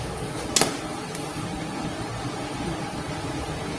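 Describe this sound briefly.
Stick (MMA) arc welding with a 4 mm electrode on a MultiPro MMAG 600 G-TY inverter welder. Over a faint steady hum and a few light clicks.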